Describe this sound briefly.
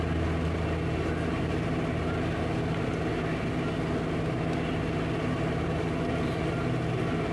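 Steady low mechanical hum, like an engine or motor running at idle, over outdoor background noise.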